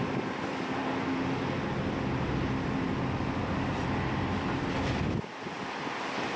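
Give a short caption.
Caterpillar 390F L excavator's diesel engine running under load as it hoists a clamshell dredging bucket out of the water, with water splashing and pouring off the bucket.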